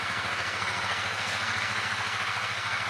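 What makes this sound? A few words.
motorcycle engine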